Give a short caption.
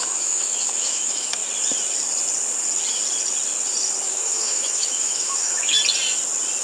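Steady high-pitched drone of insects, with a few short chirps here and there and a few low thumps.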